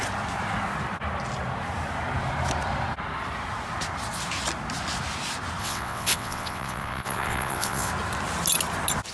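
Steady rustling and rubbing noise close on the phone microphone, with a few faint clicks, while a western saddle is handled on a horse; it cuts off suddenly near the end.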